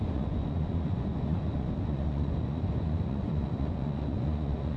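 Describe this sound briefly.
Onboard sound of a hypercar at full throttle from a standing start to about 240 mph.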